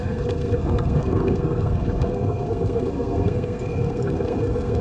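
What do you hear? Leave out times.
Steady underwater rumble with gurgling air bubbles, heard through a camera housing under water.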